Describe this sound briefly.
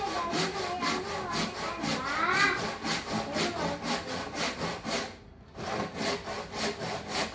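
D-Xplore Teflon-coated hand saw cutting through a wooden block.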